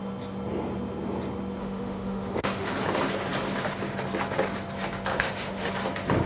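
Crisp, irregular rustling and crinkling of paper lining as it is pressed and smoothed into a wooden writing box, starting about two and a half seconds in; before that only a faint steady hum.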